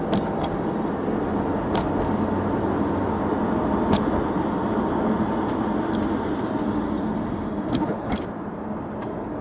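Steady road and engine noise of a 2005 Audi A4 heard from inside the cabin while driving. A handful of short sharp clicks come at irregular moments, the loudest near the middle and about eight seconds in.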